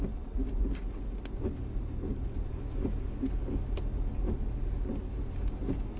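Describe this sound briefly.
Steady engine and tyre noise of a vehicle driving on a wet road, heard from inside the cabin, with scattered light clicks.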